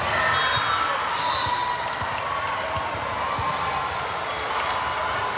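Busy volleyball gym: a volleyball bouncing on the hardwood court with scattered thuds over steady crowd chatter.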